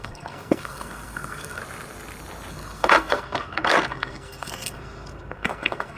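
Handling noise: scattered clicks and clinks of small hard objects, with two louder brief scuffs about three and four seconds in.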